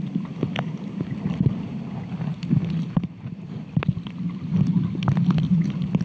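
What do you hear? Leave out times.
Underwater sound picked up by a submerged camera while snorkeling: a steady, muffled low-pitched wash of moving water, broken by many scattered sharp clicks and taps.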